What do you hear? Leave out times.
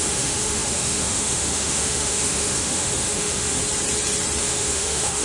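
Stick-welding arc hissing and crackling steadily as a weld is run on a steel forklift fork.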